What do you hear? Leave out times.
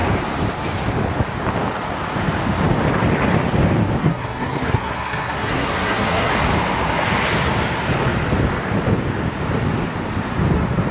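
Wind buffeting a riding cyclist's camera microphone, in steady gusty noise, with motor traffic passing on the road.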